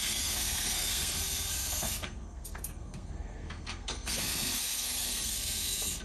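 A power tool run twice for about two seconds each, a steady hissing whir, backing out the 7mm bolts under a C7 Corvette's front bumper.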